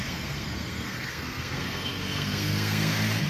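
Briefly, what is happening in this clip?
Steady noise of distant road traffic.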